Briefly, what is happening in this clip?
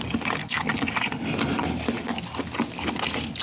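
Close-miked eating of a cooked black tiger shrimp's head: wet chewing and crunching, with the crackle of the shell being pulled apart by gloved hands. Many small clicks run through, with sharper snaps here and there.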